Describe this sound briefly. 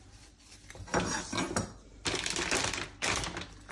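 Hand-held lemon squeezer and a plastic Ziploc bag being handled while fresh lemons are squeezed into the bag.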